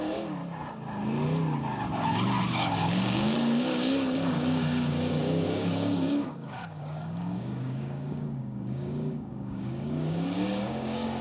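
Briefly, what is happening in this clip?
BMW E30's swapped-in 4.0-litre V8 revving hard while drifting. The pitch climbs and falls as the throttle is worked, with tyre squeal over it. It drops back briefly a few times, holds high for a long stretch.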